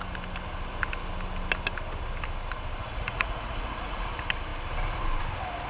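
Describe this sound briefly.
Motorcycle riding on a road.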